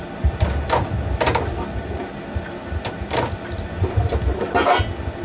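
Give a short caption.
Light clicks and knocks of eggs being handled, moved from a bowl into a wire egg basket.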